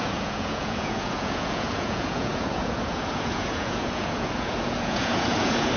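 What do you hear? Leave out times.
Steady wind and water noise.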